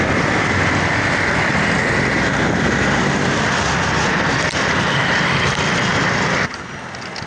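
Loud, dense road traffic noise heard while moving through city traffic, with engines and rumble mixed together. About six and a half seconds in, it drops abruptly to a much quieter traffic hum.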